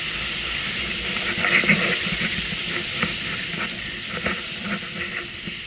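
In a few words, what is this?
boat hull water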